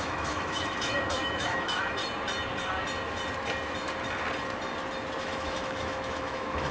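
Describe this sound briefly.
Calgary C-Train light rail vehicle (Siemens-Duewag U2) running along street track, heard from the driver's cab: a steady rumble of wheels on rail under a steady hum.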